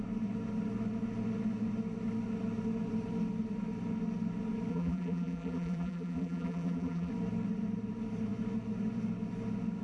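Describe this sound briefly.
2015 NXT wake boat's engine running steadily under way at surf speed, with the rush of the wake and wind. The engine drone holds an even pitch throughout.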